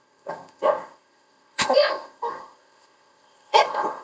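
Black-and-tan shepherd-type dog barking, about five short single barks at uneven gaps.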